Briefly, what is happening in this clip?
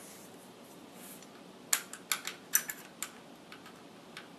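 Sharp metallic clicks and clinks of an Allen wrench turning the trigger-housing bolts of a Daisy 1903 Springfield replica drill rifle, coming irregularly in three short clusters.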